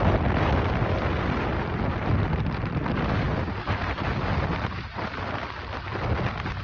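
Wind buffeting the microphone on a moving inflatable boat, over rushing water and a steady low hum from the boat's engine.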